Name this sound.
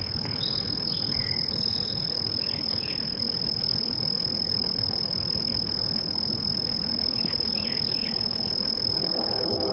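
cricket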